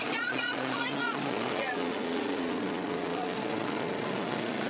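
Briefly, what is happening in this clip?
Tank engine running steadily as the tank drives along, with the noise of its tracks, heard from on top of the hull. The engine note shifts up and down several times.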